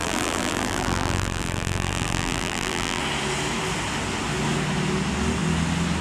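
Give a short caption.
City street traffic: road vehicle engines running steadily, with a continuous hiss of tyres on a wet road.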